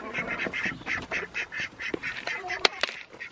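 Ducks quacking in a rapid run of short calls among chickens, with a sharp click about two and a half seconds in. Near the end, feed poured from a bucket onto the grass adds a hiss.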